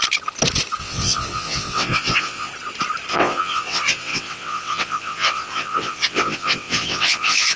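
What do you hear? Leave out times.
Scattered clicks, clinks and knocks of hand tools and engine parts being handled on a car engine, over a steady high-pitched background hum.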